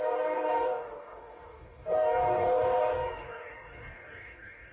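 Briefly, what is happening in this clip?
Train horn sounding a chord of several tones over a low rumble.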